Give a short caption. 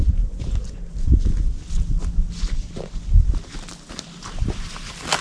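Footsteps crunching irregularly over gravelly dirt and sandstone, with a steady low rumble of wind on the microphone.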